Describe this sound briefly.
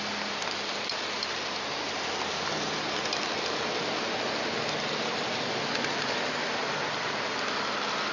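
Märklin HO-scale model train running along its track.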